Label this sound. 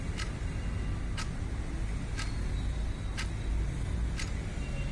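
clock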